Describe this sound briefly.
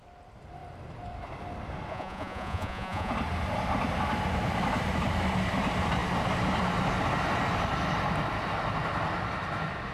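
Electric train passing along the line.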